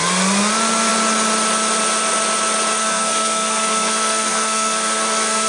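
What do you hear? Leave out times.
Parkside Performance PPKSA 40-Li A1 40 V cordless brushless chainsaw running with no load.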